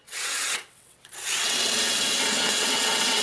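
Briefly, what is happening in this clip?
Ryobi cordless drill spinning a rasp bit, grinding out the edge of the deadbolt strike opening in a security screen door frame to clear the bolt. It runs in long stretches with three brief stops.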